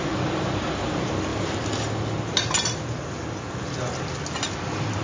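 A steel kitchen knife set down on a tiled floor: a short clatter of a few sharp clicks about two and a half seconds in, over a steady background hiss.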